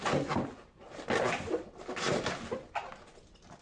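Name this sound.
food handling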